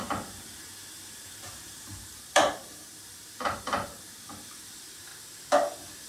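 Bacon and onion frying in oil in a non-stick frying pan with a faint steady sizzle, while a spatula scrapes and knocks against the pan several times at uneven intervals as the bacon pieces are broken up.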